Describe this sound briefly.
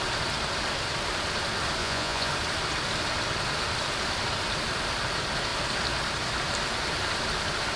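Steady rushing background noise.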